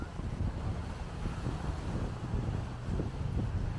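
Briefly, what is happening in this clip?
Wind rumbling across the microphone over small waves washing onto the shore, with a steady low hum and faint distant voices.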